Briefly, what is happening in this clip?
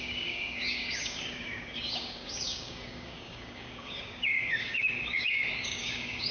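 Birds singing.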